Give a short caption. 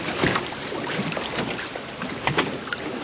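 Boat under way on open water: wind buffets the microphone and water slaps and splashes irregularly against the hull.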